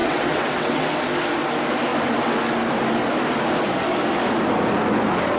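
A pack of IMCA hobby stock race cars' engines running together as they race round a dirt oval, a steady, loud, dense engine noise heard from the grandstand.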